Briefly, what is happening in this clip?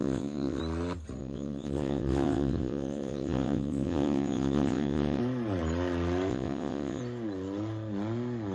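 Can-Am Maverick X3 UTV's turbocharged three-cylinder engine revved up and down again and again as it crawls over boulders.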